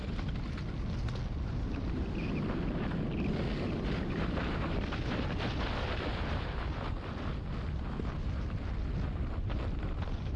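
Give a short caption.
A German Luge 115 sled running down a snow-covered toboggan run at speed: a steady, loud rushing rumble of the runners on packed snow, mixed with wind over the microphone.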